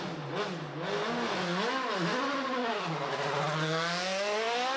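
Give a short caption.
High-revving hillclimb racing prototype engines at full throttle.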